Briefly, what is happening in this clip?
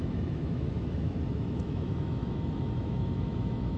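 Steady engine and airflow noise inside a passenger airliner's cabin, with a faint thin whine over it.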